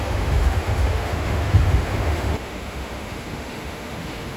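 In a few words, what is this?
rain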